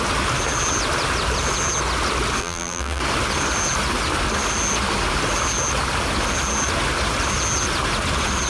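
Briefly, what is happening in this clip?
Steady rushing of river water, with a low rumble underneath.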